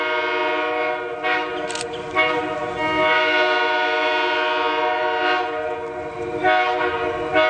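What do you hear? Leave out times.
A diesel locomotive rumbling past on the rails, fading.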